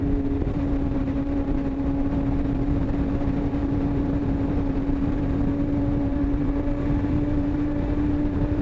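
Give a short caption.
Suzuki GSX-R 750 inline-four engine running at highway speed.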